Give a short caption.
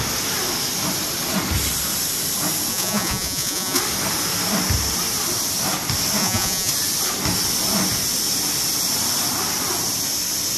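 Basketballs bounced on a wooden court floor by gantry robots.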